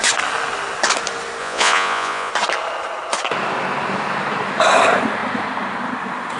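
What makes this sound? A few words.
footsteps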